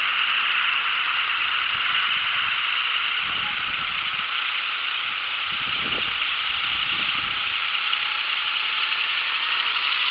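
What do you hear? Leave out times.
Aveox brushless electric motor and rotor drive of a radio-control tandem-rotor Vertol KV-107 model helicopter spinning up its rotors.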